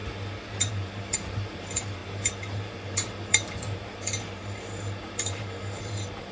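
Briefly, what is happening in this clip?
Miele WS 5405 front-loading washing machine tumbling its drum with a steady motor hum, while hard parts of the load clink and click against the drum.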